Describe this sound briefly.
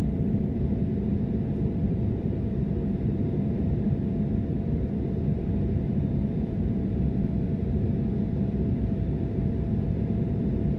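Steady roar of airflow and turbofan engines inside the cabin of an Embraer E175 jet airliner in flight.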